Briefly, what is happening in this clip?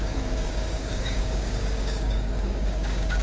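Narrow-gauge Kalka–Shimla toy train running slowly, heard from a carriage window.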